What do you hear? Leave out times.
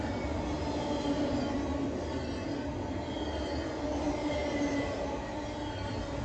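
Double-stack intermodal well cars rolling past, with a steady rumble of steel wheels on the rails and several steady ringing tones over it.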